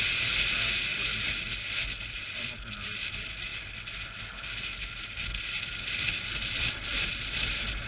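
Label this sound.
wind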